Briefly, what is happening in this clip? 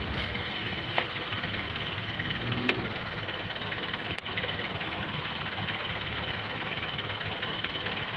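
Steady engine-like running noise with a thin high whine throughout, and a few light clicks and taps from parts being handled.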